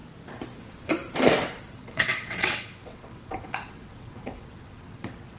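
Kitchen utensils and containers being handled: a run of light knocks, clatters and scrapes, loudest in a cluster about one to two and a half seconds in, then a few softer taps.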